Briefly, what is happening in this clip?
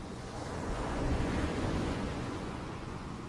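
Ocean surf: waves breaking and washing up the shore.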